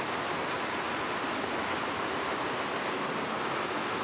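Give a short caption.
Freight train of covered hoppers and tank cars rolling past at speed: steady loud rolling noise of steel wheels on rail, with a faint wavering wheel squeal that comes and goes.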